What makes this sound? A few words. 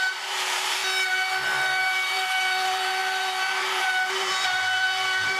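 router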